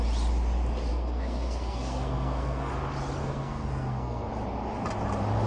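Radio-controlled race trucks running on a dirt track, their motors faintly whining, over a loud low steady drone that steps up in pitch about two seconds in and back down near the end.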